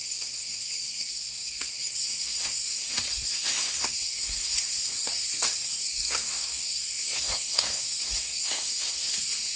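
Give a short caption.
Steady high-pitched drone of forest insects, with scattered crackles and snaps of footsteps on dry leaf litter and of brushing through undergrowth.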